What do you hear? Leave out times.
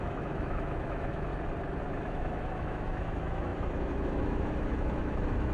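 Racing kart engine running hard around the track, its pitch rising and falling as it accelerates and lifts off for corners.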